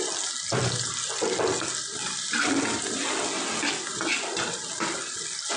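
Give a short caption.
Sliced onions sizzling in oil in a wok, with a metal spatula scraping and clicking against the pan as they are stirred.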